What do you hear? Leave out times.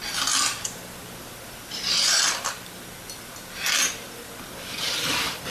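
A pencil scratching step lines onto a pine board along a framing square, with the square sliding on the wood between marks.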